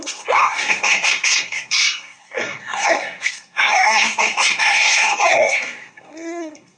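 A baby laughing in repeated bursts, with a short pause near the end.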